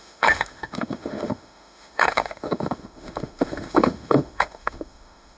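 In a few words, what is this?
firewood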